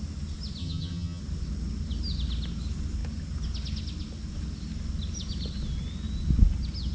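Steady low rumble of high, fast-flowing river water, with a small bird calling in about five short bursts of quick chirps. A sharp click comes near the end.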